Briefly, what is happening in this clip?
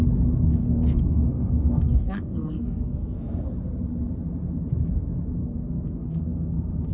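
Road and tyre noise inside a moving car's cabin.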